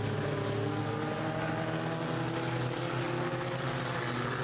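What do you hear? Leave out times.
Engines of several U-car class race cars running together in a race, a mix of engine notes rising and falling in pitch as the cars go by.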